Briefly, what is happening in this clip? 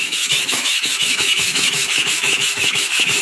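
Hand scrubbing with steel wool and an abrasive pad on the wet, soapy steel fuel tank of a Honda CG125, scouring off surface rust. Rapid back-and-forth scratching in long stretches, broken by several brief pauses.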